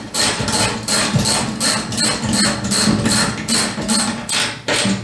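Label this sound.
ratchet wrench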